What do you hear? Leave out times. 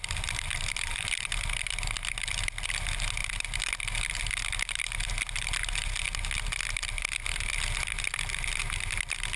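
Harley-Davidson motorcycle riding at highway speed in heavy rain: a steady low rumble of engine and wind, with a dense crackle of raindrops and spray striking the camera.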